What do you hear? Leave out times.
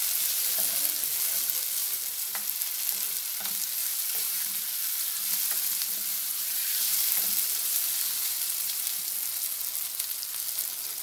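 Chopped tomatoes frying in hot oil with onions and green chillies in a non-stick wok: a steady sizzle that swells and eases as a wooden spoon stirs and scrapes the pan. The tomatoes are cooking down until soft.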